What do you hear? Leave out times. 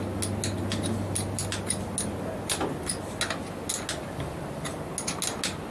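Irregular light metallic clicks and taps of hand tools and small steel parts as the carriage lock handle is refitted on an AL51G lathe carriage.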